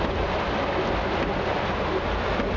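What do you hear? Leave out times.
Heavy rain drumming on a car's roof and windscreen, heard from inside the cabin as a dense, steady hiss, with a low rumble underneath.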